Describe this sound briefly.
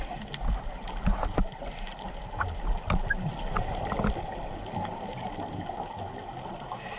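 Underwater sound picked up by a dive camera in its waterproof housing.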